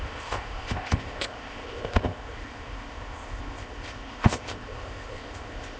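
A long kitchen knife slicing through a watermelon wedge, with a series of sharp knocks as the blade meets the cutting board, loudest about one and a half seconds in and again past the middle. A steady low rumble of background noise runs underneath.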